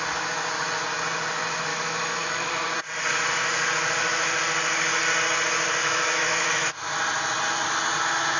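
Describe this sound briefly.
Steady machine whir: an even hiss with a low, unchanging hum.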